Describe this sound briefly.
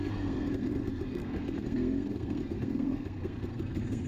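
Dirt bike engine running at low speed over rock, the revs rising and falling again and again as the throttle is opened and closed in short bursts.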